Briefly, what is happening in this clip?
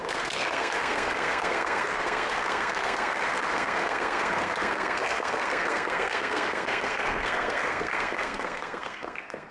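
Audience applauding in a recital hall.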